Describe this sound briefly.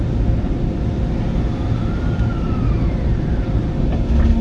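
JR 209 series electric train running, its GTO-thyristor VVVF inverter and traction motors whining under acceleration.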